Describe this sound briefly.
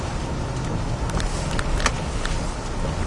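Hurricane wind and heavy rain lashing a moving truck, heard from inside the cab over a low engine and road rumble. The rain swells in several gusts.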